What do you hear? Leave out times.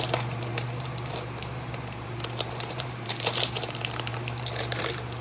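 Small plastic zip bag of soft clay crinkling and crackling as hands handle it and pull it open, in irregular crackles over a steady low hum.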